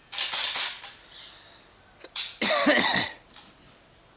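A person coughing: a short run of coughs about half a second in, then a louder cough about two and a half seconds in.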